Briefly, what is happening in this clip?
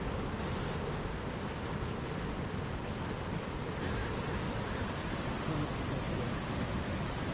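Steady rushing roar of a waterfall.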